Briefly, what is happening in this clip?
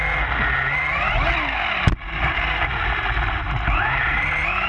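Electric motors of radio-controlled short course trucks whining, the pitch rising and falling again and again as they accelerate and slow, with a low rumble underneath and a few sharp knocks.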